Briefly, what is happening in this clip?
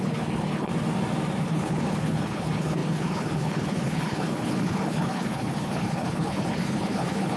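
Light aircraft's piston engine and propeller droning steadily in cruise, heard from inside the cabin, with an even pitch throughout.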